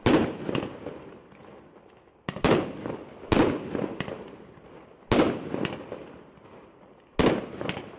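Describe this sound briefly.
A 1.2-inch, 19-shot fireworks cake firing its shots in sequence.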